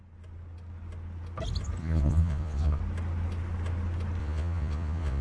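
A vehicle's engine running with a steady low hum, as rushing floodwater comes in about one and a half seconds in and stays loud. The sound cuts off suddenly shortly before the end.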